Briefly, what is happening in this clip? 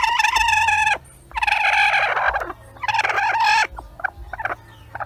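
Broody hen's defensive calls at a hand reaching into her nest: three long calls.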